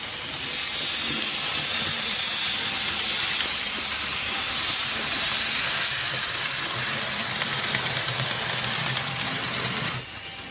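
Model railway train running on the track: the locomotive's small electric motor humming and its wheels running on the rails. It gets louder about half a second in and drops away suddenly near the end.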